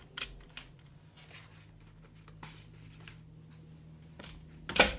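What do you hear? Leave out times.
Scattered clicks and clatter from fitting a bobbin into a Juki industrial sewing machine.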